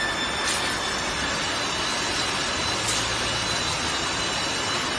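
Steady din of automatic pallet-packing machinery on a factory floor, with faint high whining tones and a couple of short hisses; a low hum comes in about halfway through.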